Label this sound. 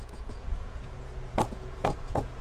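knocking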